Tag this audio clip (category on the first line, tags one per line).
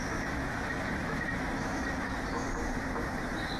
Soundscapes > Nature
phenological-recording
weather-data
sound-installation
nature
field-recording
data-to-sound
raspberry-pi
alice-holt-forest
Dendrophone
natural-soundscape
soundscape
modified-soundscape
artistic-intervention